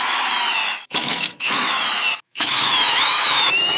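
Power drill running in four short bursts with a whining motor pitch that dips and rises, backing out 10 mm bolts.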